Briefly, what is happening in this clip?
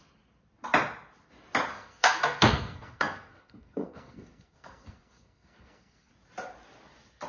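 Table tennis ball smashed with a Stiga paddle and bouncing on the table.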